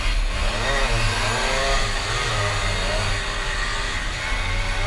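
Several Tomos mopeds' small two-stroke engines revving hard, their pitch rising and falling over one another as they race through tight corners.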